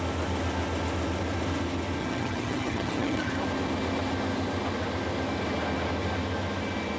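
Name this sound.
freight train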